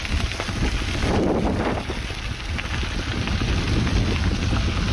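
Wind buffeting the microphone of a camera riding on a moving bicycle: a steady low rumble with a crackling hiss over it.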